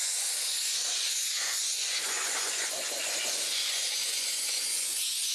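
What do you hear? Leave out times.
Compressed-air blow gun blasting dust off a tractor: a loud, steady hiss of air.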